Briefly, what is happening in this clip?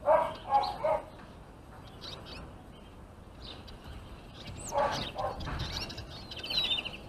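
Small songbirds chirping in scattered bursts of rapid high calls.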